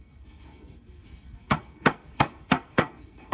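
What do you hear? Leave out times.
Wooden knocks as a round wooden spindle is tapped home into a hole in a chair rail.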